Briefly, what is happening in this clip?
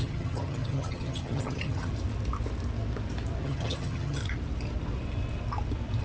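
A person chewing fried chicken: scattered small wet mouth clicks and smacks over a steady low hum.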